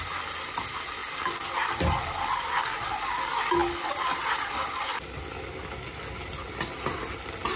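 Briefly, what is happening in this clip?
Food sizzling in hot oil in a pot while being stirred, with occasional knocks of the utensil against the pot.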